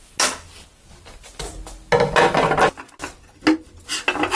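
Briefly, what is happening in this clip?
Steel pieces clanking and clattering as they are handled, with sharp knocks at uneven intervals.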